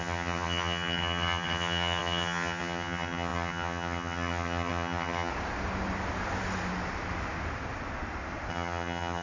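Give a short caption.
Steady noise of dense multi-lane road traffic, many cars passing continuously.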